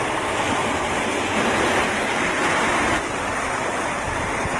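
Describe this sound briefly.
Water running and splashing over rocks from a small cascade and a shallow stream, a steady rushing hiss that shifts in level abruptly a few times.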